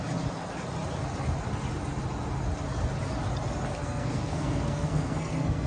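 Steady low rumbling background noise, like motor traffic.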